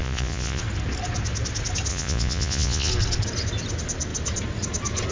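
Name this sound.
insects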